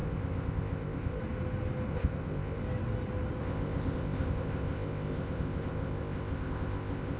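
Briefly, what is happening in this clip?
Jet airliner cabin noise on final approach: a loud, steady rumble of engines and rushing air, with a constant whine held underneath.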